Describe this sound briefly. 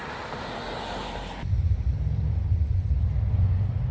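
Outdoor road-side ambience.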